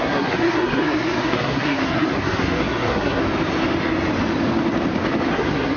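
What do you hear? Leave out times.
Double-stack intermodal freight train's container cars rolling steadily past, the wheels rumbling on the rails under a steady low hum.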